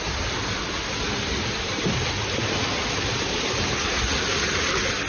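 Many small fountain spouts splashing into a shallow reflecting pool: a steady rush of falling water.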